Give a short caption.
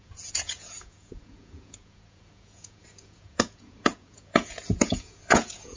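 Paper crinkling and rustling as a spiral-bound notepad is handled and a page turned.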